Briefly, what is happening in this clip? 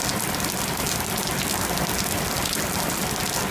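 Steady rain falling, with many sharp drop hits close by.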